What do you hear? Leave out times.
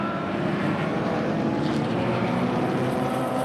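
Several race car engines at high revs, overlapping, their pitch climbing and falling with throttle and gear changes.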